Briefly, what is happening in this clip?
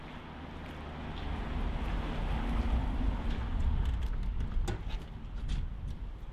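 Street traffic: a car passing close by.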